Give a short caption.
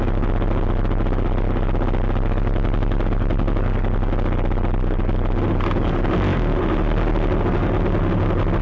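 Dirt bike engines idling steadily and loudly close to the microphone.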